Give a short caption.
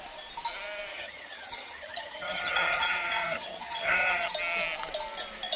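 Flock of sheep bleating: a run of wavering, quavering calls from several animals, some overlapping.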